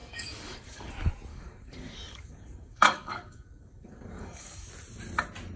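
Scattered light clinks and knocks of metal fittings being handled, three separate strikes with the sharpest about halfway through, and a faint high hiss for about a second near the end.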